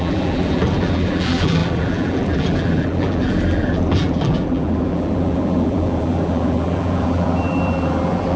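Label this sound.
skid steer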